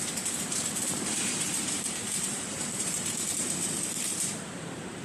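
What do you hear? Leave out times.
Arc welding on a steel main beam.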